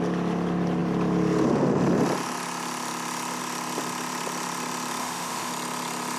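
Honda outboard motor running on a small boat. About two seconds in, its note changes abruptly, then it runs on quieter and steadier, as if throttled back.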